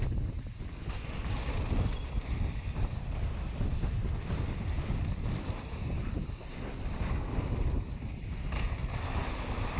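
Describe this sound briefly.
Wind buffeting a helmet-mounted action camera's microphone, over the rumble of mountain bike tyres on a dry dirt trail during a fast descent.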